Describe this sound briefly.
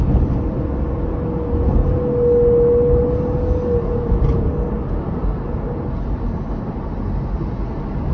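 Steady low road rumble of a car driving, heard from inside the car.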